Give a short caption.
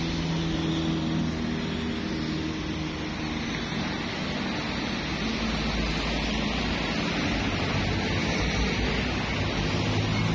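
Road traffic: a steady rush of tyre and wind noise with a vehicle engine's low hum.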